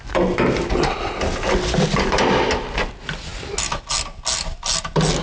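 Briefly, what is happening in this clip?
Knocks and rattles of a lift's hydraulic power unit being handled against the steel column as it is hung on its mounting plate.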